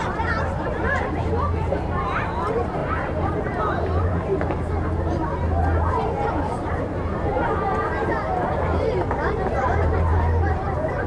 Hand held Zoom H4n recorded in public car park with school party passing through.
Very minimal editing to remove a couple of clicks, normalised to -3Db.